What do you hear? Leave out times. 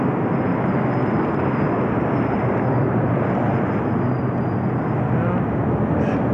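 Steady noise of city street traffic: a continuous wash of engine and tyre sound with no clear single event.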